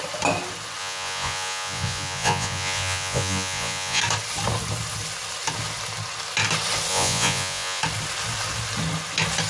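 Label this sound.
frying vegetables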